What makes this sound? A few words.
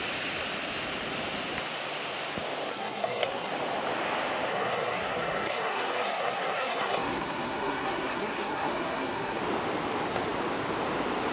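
river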